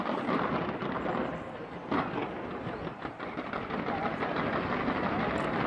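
Fireworks bursting in quick succession, a dense run of bangs and crackles with a sharper bang at the start and another about one and a half seconds in, under the voices of a crowd of onlookers.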